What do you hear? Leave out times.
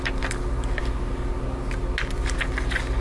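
Heat transfer vinyl being peeled off its clear carrier sheet by hand during weeding, giving scattered small crackles and clicks, a few of them sharper, over a faint steady hum.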